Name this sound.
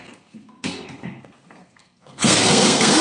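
impact wrench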